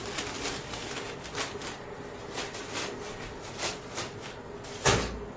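Kitchen handling noises: scattered light clicks and taps, with one louder knock about four and a half seconds in.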